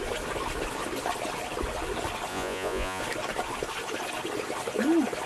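Wet squelching and small clicks of a freshwater mussel's soft flesh being cut with a knife and pulled apart by hand, over a steady trickle of water.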